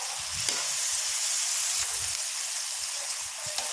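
Beef and diced vegetables sizzling in a nonstick frying pan, a steady hiss, while a metal spoon stirs them with an occasional light scrape against the pan.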